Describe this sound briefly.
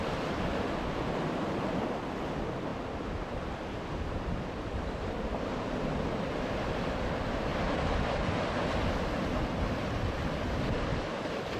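Sea surf breaking and washing over shoreline rocks, a steady rushing, with wind buffeting the microphone in a few gusts.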